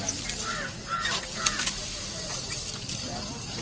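Scissor blade held against a spinning, chain-driven grinding wheel to sharpen it: a steady grinding noise over the low rumble of the turning wheel. A few short faint calls are heard in the first couple of seconds.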